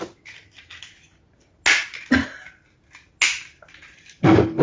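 Small hard-plastic toy car parts clicking and snapping in the hands: a few sharp clicks about a second apart, then a louder cluster of snaps near the end.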